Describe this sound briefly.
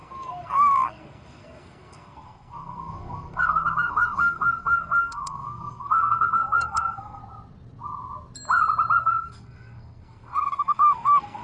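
Female zebra dove (perkutut) calling to a male. It gives runs of fast, stuttering notes.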